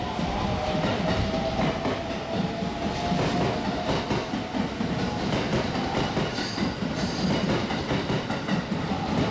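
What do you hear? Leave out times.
JR West 681 series limited express electric train pulling out and accelerating away.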